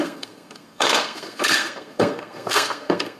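Metal parts of a Mossberg 500 shotgun clicking and clinking against each other and the work surface during takedown, as the trigger group is removed. About eight sharp clicks come at uneven intervals; one about a second in rings on a little longer than the rest.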